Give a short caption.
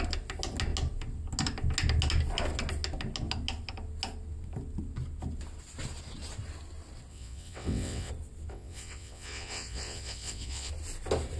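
Scattered metallic clicks and taps from hands working the jaws of a small metal lathe's four-jaw chuck, clamping and centring a pool cue shaft.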